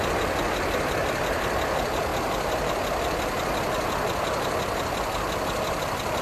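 Distant MBTA F40PH diesel locomotive running with its commuter train, a steady engine rumble that slowly fades a little.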